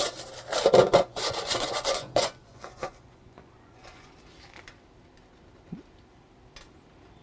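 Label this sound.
scraper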